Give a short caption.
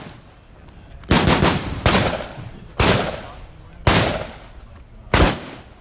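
Rapid gunfire from a competition shooter, fired in fast strings of about two to six shots with short pauses between strings.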